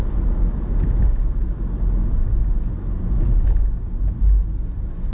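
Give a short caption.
A car driving on city roads: a steady low rumble of engine and road noise with tyre hiss.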